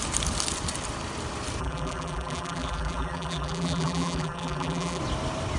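Steady low rumble, with a bird giving a quick run of faint, high chirps about halfway through.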